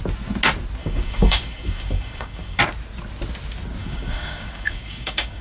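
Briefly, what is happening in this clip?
Scattered light taps and clicks of art supplies, a paintbrush and marker, on paper and a tabletop during colouring. There are about half a dozen of them.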